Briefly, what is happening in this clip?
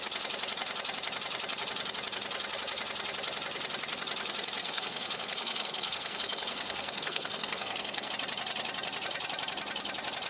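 Single-cylinder inboard engine of a wooden motorboat running steadily with a fast, even clatter.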